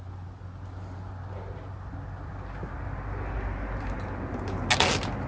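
Steady low outdoor rumble that swells slightly toward the end, with one short, sharp noise about five seconds in.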